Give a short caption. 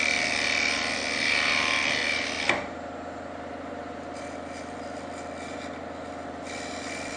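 Wood lathe running with a steady hum while a hand-held turning tool cuts into the spinning wooden knob and its inlay.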